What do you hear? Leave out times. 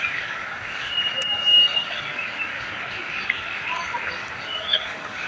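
Wild birds chirping and calling over a steady background hiss.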